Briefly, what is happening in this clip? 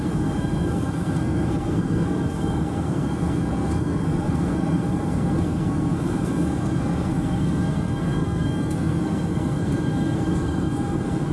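Steady cabin noise inside a Boeing 747SP airliner in flight with its flaps extended: a low rumble of jet engines and airflow, with a faint steady whine above it.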